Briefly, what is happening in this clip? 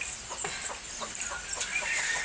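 Chickens clucking faintly.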